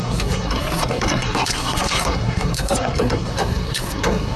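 Rain falling on the roof and windows of a parked car: a steady low rumble under scattered, irregular drop ticks.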